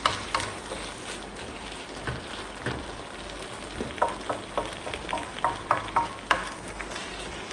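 Shredded chicken and onion in salsa sizzling in a nonstick frying pan as a wooden spoon stirs it, with irregular taps and scrapes of the spoon against the pan, busiest in the second half.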